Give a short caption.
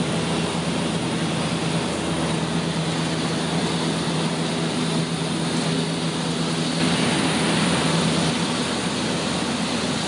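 Small propeller airplane's engine droning steadily, heard inside the cockpit.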